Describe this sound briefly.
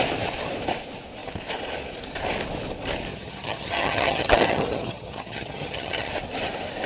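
Skis hissing and scraping over snow during a run, the sound swelling with each turn several times and easing between.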